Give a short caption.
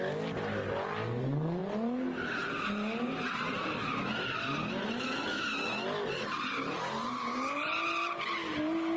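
Cars doing donuts: tyres squealing steadily while the engines rev up and down over and over.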